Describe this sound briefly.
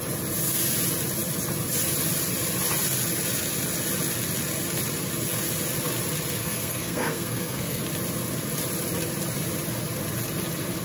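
Dried shrimp and garlic sizzling in oil in an iron wok while a metal spatula stirs them, with a few sharp scrapes and taps of the spatula on the pan.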